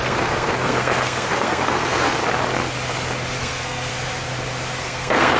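Wind buffeting the microphone over the steady low hum of a car ferry's engines under way, with a stronger gust of wind about five seconds in.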